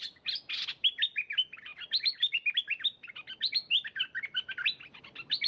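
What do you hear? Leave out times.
Bulbul in a decoy cage giving two short, faint calls.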